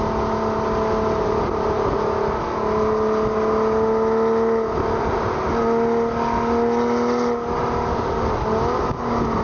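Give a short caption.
2012 Porsche Cayman S's 3.4-litre flat-six engine, heard from inside the cabin at track speed.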